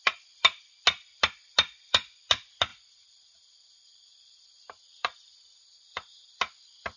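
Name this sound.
chopping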